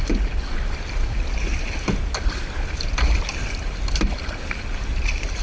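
Kayak paddle strokes, the blade dipping and splashing in the water, with several sharp, irregular knocks over a low rumble.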